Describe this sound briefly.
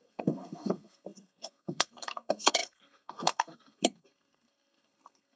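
Cut fruit pieces being put into a glass, with clinks and knocks against it.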